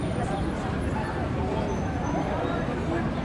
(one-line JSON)
{"title": "Ανθυπασπιστού Μιλτιάδη Γεωργίου, Ξάνθη, Ελλάδα - Central Square/ Κεντρική Πλατεία- 13:15", "date": "2020-05-12 13:45:00", "description": "Men discussing, people talking distant, distant traffic.", "latitude": "41.14", "longitude": "24.89", "altitude": "85", "timezone": "Europe/Athens"}